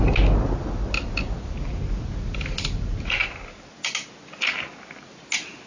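Wooden toy train engines clicking and clacking as they are lifted out of a wooden roundhouse: a dozen or so sharp, irregular clicks. A low thunder rumble fades out under them about three and a half seconds in.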